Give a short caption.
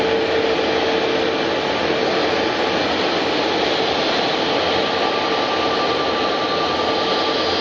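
Jet airliner engines running.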